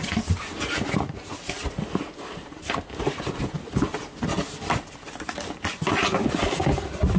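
A cardboard box of a UV/LED nail lamp being handled and moved: scattered knocks, taps and rustles, busier near the end.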